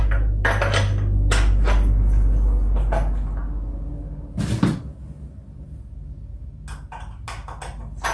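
Plastic safety guard being fitted onto a string trimmer's cutting head: a series of irregular plastic clicks and knocks as the parts are handled and pressed together, the loudest knock about halfway through and a quick run of clicks near the end, over a low steady hum.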